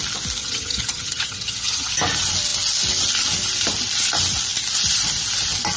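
Chopped onions sizzling in hot oil in a stainless steel kadai as a metal spoon stirs them, with a steady hiss and several sharp scrapes and knocks of the spoon against the pan. This is the onions starting to sauté after going into the tempered spices.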